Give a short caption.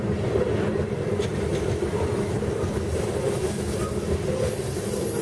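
CSX covered hopper cars of a freight train rolling steadily past: a continuous rumble and clatter of steel wheels on rail.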